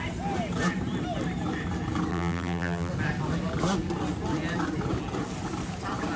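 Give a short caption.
Freestyle jet ski engine revving up and down, its pitch rising and falling as the ski is thrown through flips and spins, with water spray. Spectators' voices chatter close by.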